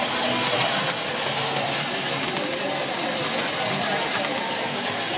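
Optical colour sorter for coffee running as it sorts green coffee beans: a steady mechanical noise with a strong hiss as the beans feed across its vibrating tray. People talk faintly in the background.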